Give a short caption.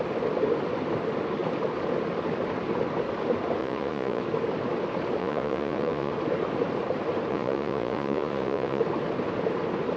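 Small stream pouring in a short cascade over rocks into a shallow pool: a steady rush of splashing water.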